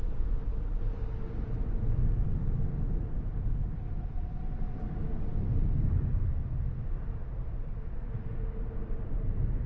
deep drones below the highway bridge (Rodenkirchener Autobahnbrücke)
(Sony PCM D50, Primo EM172)